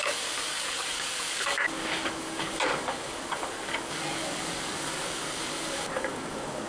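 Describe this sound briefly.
Cooked food sizzling gently in the compartments of a Hauswirt multi-compartment electric pot, a steady hiss with scattered sharp clicks of utensils and containers.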